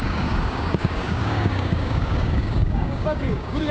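Street traffic noise: a motor vehicle engine running with a steady low hum, with voices in the background near the end.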